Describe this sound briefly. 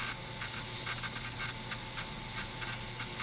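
Ultrasonic cleaner running: a steady, high-pitched whine that wavers slightly, over a faint low hum.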